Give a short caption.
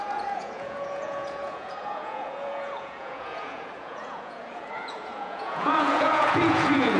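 Live sound from a basketball game on a hardwood court: the ball bouncing and sneakers squeaking.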